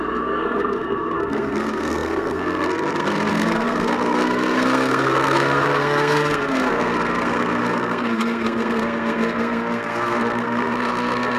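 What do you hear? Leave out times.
125 cc motorcycle engine running at steady low revs.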